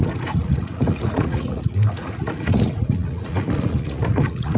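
Water splashing and lapping against a small boat's hull, with irregular knocks and wind on the microphone.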